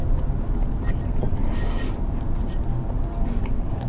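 A person chewing a mouthful of pancake, with small wet mouth clicks and a brief hiss about two seconds in.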